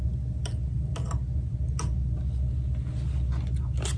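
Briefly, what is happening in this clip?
Masking being picked and peeled off a painted wooden board: a few scattered soft clicks and scratches.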